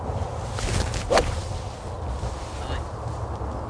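Golf iron swung at a teed ball, striking it with a single sharp click about a second and a quarter in.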